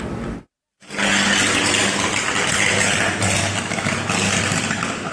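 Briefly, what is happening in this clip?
Electrical transformer short-circuiting in rainwater and burning: a loud, harsh buzzing crackle full of sharp snaps from the arcing, over a steady low hum.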